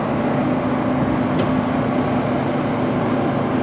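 Bombardier R62A subway train standing at the platform with its doors closed, its onboard equipment giving a steady hum. There is a faint click about one and a half seconds in.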